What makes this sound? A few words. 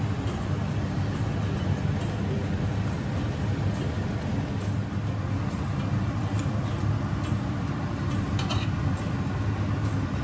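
hum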